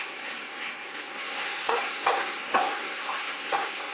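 Diced onion, red bell pepper and mushrooms sizzling in oil in a frying pan. The sizzle gets louder about a third of the way in, and a wooden spoon stirring them makes a few short scrapes in the second half.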